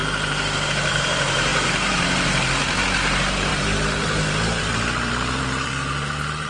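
A motor vehicle's engine running close by: a steady low hum with a hiss over it, its pitch drifting slightly, fading out near the end.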